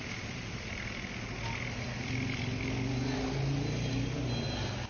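A motor vehicle's engine runs and grows louder, rising slightly in pitch, then cuts off suddenly near the end.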